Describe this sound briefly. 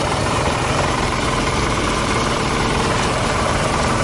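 An engine running steadily, with water gushing from a hose into a plastic sprayer tank.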